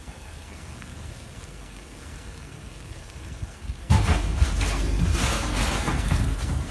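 Rain falling: a faint steady hiss that turns into a much louder, rougher downpour about three and a half seconds in.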